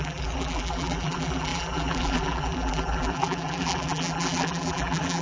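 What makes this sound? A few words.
diesel engine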